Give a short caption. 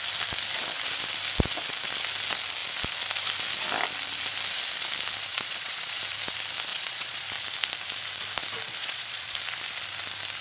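Sliced onions and garlic sizzling in hot oil in a wok, a steady high hiss.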